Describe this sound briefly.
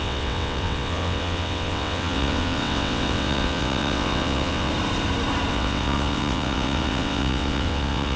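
Bus engine running and tyres rolling on a gravel road, heard from inside the bus cabin as a steady low rumble.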